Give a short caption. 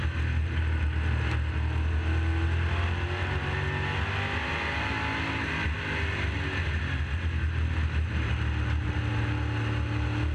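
A dirt-track modified race car's V8 engine running at racing speed, heard from close behind the engine. The engine note rises and falls repeatedly as the car accelerates and lifts around the oval, with a steady hiss of wind and track noise over it.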